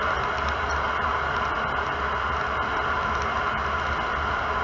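Steady road and tyre noise with wind rush, picked up from inside the wheel well of a 2008 Lexus IS350 driving on its Tein adjustable coilover suspension: an even rushing noise over a low rumble.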